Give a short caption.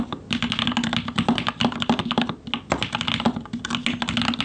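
Continuous fast typing on a Prototypist J-01 custom mechanical keyboard with Gateron Lion linear switches, a carbon fibre plate and aluminium keycaps: a dense stream of keystrokes, broken by a couple of brief pauses.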